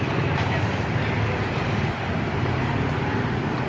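Steady low rumble of city street traffic, mostly motorbikes riding by.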